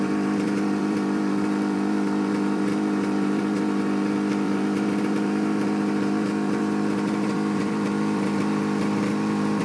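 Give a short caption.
Snowmobile engine idling steadily, an even drone that holds one pitch without revving.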